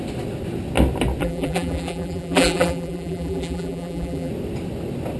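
Small engine carburetor clattering against a galvanized sheet-metal tray: a few light clicks, a sharp knock about a second in, then a louder knock with a brief metallic ring about two and a half seconds in.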